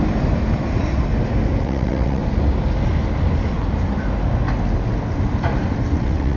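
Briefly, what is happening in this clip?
Heavy vehicle traffic: a semi-trailer truck with a refrigerated trailer driving slowly past, with a steady low engine and tyre rumble.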